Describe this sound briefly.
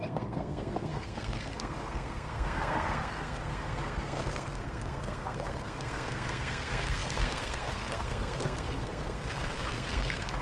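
Loaded sugar-cane wagons on a narrow-gauge cane railway rattling along the track, with many short clicks and clanks over a steady rumble.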